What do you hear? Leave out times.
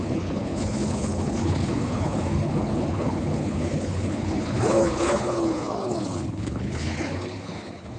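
NASCAR Cup Series stock cars' V8 engines running at racing speed as cars go past one after another.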